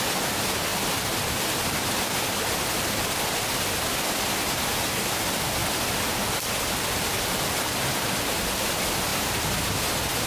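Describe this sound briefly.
Steady rushing of running river water, an even hiss with no break.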